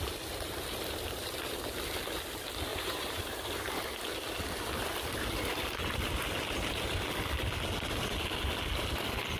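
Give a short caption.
Bicycle tyres rolling over a gravel towpath: a steady crunching crackle of small stones.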